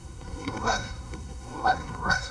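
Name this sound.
goose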